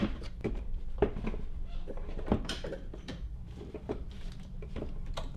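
Irregular knocks, clicks and rattles of the plastic air filter box being handled and lifted out of an engine bay, over a steady low hum.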